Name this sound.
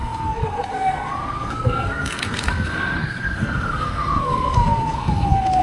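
whistle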